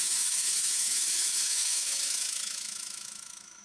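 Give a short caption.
Automatic wood bowl turning lathe cutting a spinning wooden bowl blank.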